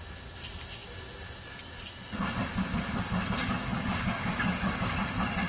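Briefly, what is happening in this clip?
Steam locomotive working a train.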